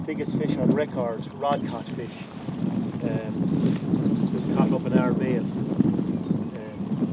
Ballynaraha, Co. Tipperary, Ireland - Ralph Boat Trip
Sounding Lines
by artists Claire Halpin and Maree Hensey